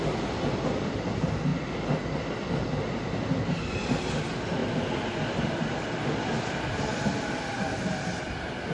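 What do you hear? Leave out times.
E235-series electric train rolling into a station platform: a steady rumble of wheels on rail.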